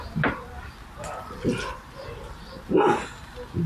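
A dog barking in the background: a bark right at the start, another about half a second later, and a third about three seconds in.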